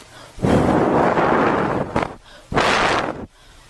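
A person blowing hard into the microphone twice, a long breathy blow and then a shorter one: the wolf's huff and puff against the wooden house, voiced by the narrator.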